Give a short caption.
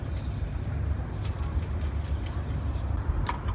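Rope and pulley on a digging tripod turning as a bucket is hauled up out of a privy shaft.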